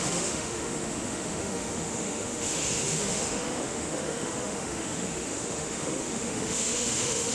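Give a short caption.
Hartford VMC-1600A CNC vertical machining center running, a steady machine noise with several hissing bursts.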